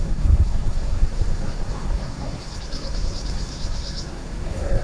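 Wind rumbling on the microphone in gusts. From about one and a half seconds in to about four seconds there is a fast, even, high-pitched trill, and near the end a short call rises and falls once.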